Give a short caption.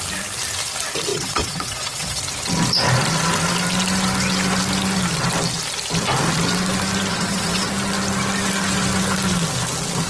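Sliced onions sizzling loudly as they go into hot oil in a steel pot, with the steel ladle clicking against the pot now and then as they are stirred. A low hum comes and goes under the loud part.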